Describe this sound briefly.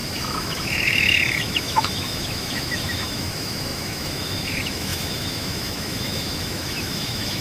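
Outdoor animal calls: a steady high-pitched drone with a rapid string of short, evenly repeated chirps.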